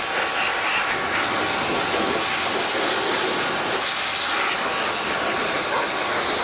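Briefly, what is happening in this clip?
High-pressure washer jet spraying water onto a tractor's metal frame and engine: a steady loud hiss of spray with a faint steady whine underneath.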